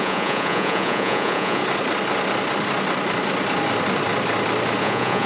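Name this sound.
train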